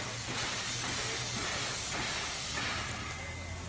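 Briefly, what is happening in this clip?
Steam locomotive hissing steam up close.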